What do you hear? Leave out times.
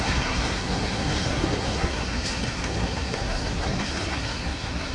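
Freight locomotive air horn of NS 4071 leading a Norfolk Southern manifest train.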